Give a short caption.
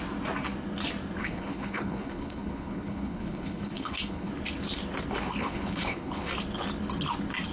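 Close-miked chewing of crispy fried skewer food, with irregular small crunches and mouth clicks through the mouthful.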